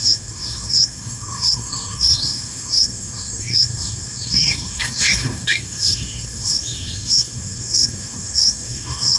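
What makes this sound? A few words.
bird nestling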